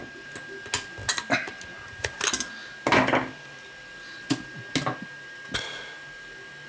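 Scattered clicks, taps and a brief scrape from the plastic and metal parts of a disassembled HP 48SX calculator being handled on a silicone work mat, with a longer rustle a little over two and a half seconds in.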